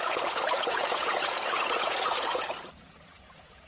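Small stream splashing and trickling over rocks in a little cascade, heard close up. It cuts off abruptly about three seconds in, leaving only a faint hush.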